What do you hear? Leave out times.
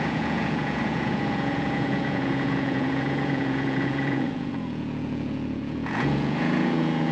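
Ski-Doo Expedition 900 SE snowmobile.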